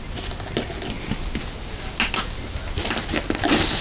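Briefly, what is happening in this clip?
Small dog playing tug with a rope toy: scattered clicks and scuffling.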